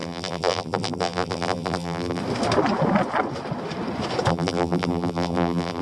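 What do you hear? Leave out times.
Wind buffeting the microphone and water slapping against a small open boat, with scattered sharp knocks and rattles from a netted lobster pot being handled on the gunwale.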